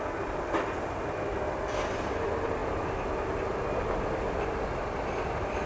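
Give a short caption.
Passenger train hauled by an electric locomotive pulling out of a station.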